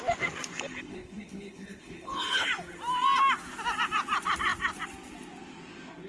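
High-pitched cries from a young voice, rising and falling, followed by a quick run of short bursts of laughter.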